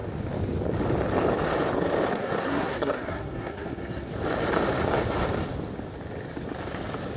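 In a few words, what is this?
skis on snow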